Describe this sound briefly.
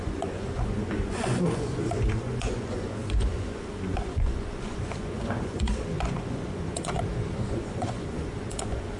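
Computer keyboard keys and mouse buttons clicking at irregular intervals, now single, now in quick pairs.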